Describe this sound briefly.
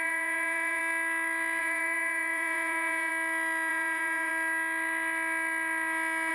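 Dynam Hawk Sky RC plane's electric motor and propeller running at full throttle, heard from a camera on the plane: a loud, steady whine that holds one pitch.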